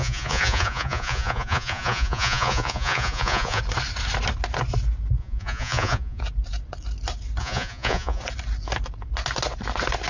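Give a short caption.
Paper rustling and crinkling as printed paper wrappers and memo sheets are handled, slid together and smoothed flat by hand. There are many small sharp taps and a few short pauses.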